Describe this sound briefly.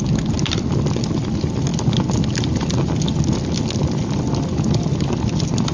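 Wood bonfire burning: a steady low rumble of flames with frequent sharp crackles and pops from the burning wood.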